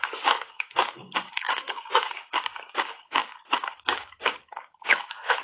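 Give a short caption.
Ice cubes and shaved ice coated in heavy matcha tea powder being bitten and chewed close to the microphones.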